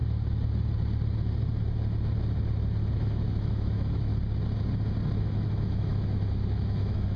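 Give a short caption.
Zenith STOL CH 750 light aircraft's piston engine and propeller running steadily, heard inside the cockpit as a constant low drone.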